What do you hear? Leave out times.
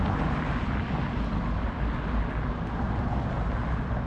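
City street traffic: a steady rumble of cars and buses passing.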